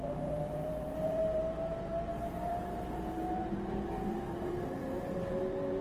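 Meitetsu 3700 series electric train's GTO-VVVF inverter and traction motors whining in slowly rising tones as the train picks up speed. Just before four and a half seconds in, the whine breaks off and a lower tone starts climbing again. Wheel and rail running noise rumbles underneath.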